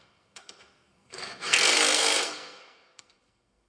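Cordless power tool running in one short burst about one and a half seconds in, then spinning down over about a second, as it runs down the bumper bracket bolts on the truck frame. A few light clicks come before it.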